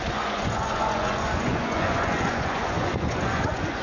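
Wind rumbling on a camcorder microphone outdoors, a steady low buffeting haze.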